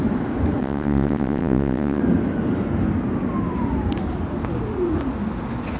Sound effects > Vehicles
A tram is passing by, slowing down speed to a stop. Recorded in Tampere with a samsung phone.